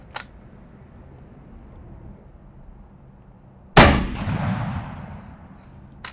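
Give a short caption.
Winchester Model 1887 10-gauge lever-action shotgun being cycled and fired: a few sharp metallic clacks of the lever action.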